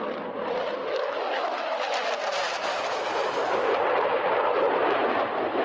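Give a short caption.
Jet engines of a MiG-29-family twin-engine fighter flying a display manoeuvre: a rushing jet noise with a ragged crackle that grows slowly louder.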